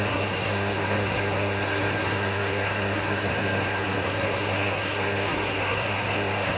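Steam-driven Tesla bladeless disk turbine running during warm-up: a steady loud rush of steam with a constant low hum and a few thin, steady high tones.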